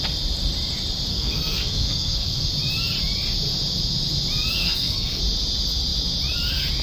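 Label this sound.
insects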